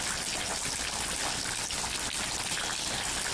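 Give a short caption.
Steady rainfall with many individual drops dripping close by, an even hiss.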